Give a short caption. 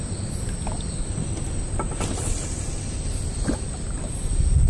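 Night ambience on the water: a steady low rumble under a constant thin high-pitched whine.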